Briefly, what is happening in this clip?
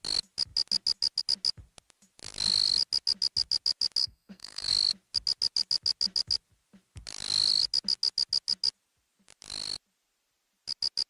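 Cricket chirping.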